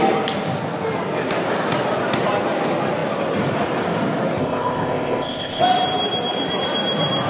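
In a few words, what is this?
shouting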